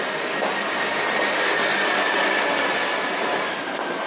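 A vehicle passing close by, its sound swelling to a peak about two seconds in and then fading, over footsteps on the pavement.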